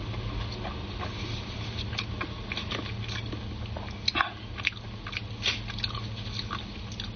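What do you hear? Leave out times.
Close-up eating sounds: a person biting, tearing and chewing spicy braised meat, with irregular wet smacks and tearing noises from the mouth over a steady low hum.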